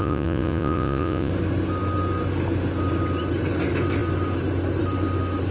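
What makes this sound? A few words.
excavator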